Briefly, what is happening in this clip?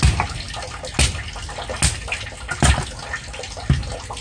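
Axe splitting kindling wood: a run of sharp chopping strikes.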